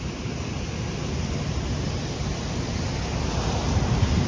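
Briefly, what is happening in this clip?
Ocean surf breaking and washing up a sandy beach, with wind buffeting the microphone.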